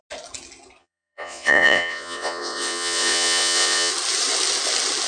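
A utensil strikes the wok once with a short ringing clang, then the egg fried rice in the hot wok sizzles steadily as it is stirred.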